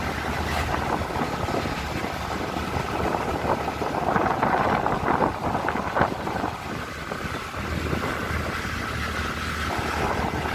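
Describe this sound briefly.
Road vehicles driving: a tipper truck ahead and the vehicle following it, giving steady engine and road noise with a low engine hum.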